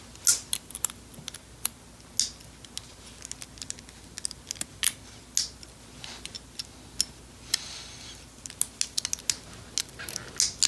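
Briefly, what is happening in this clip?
LEGO Bionicle plastic parts clicking and snapping as they are handled and pressed together by hand: irregular sharp clicks, some in quick clusters.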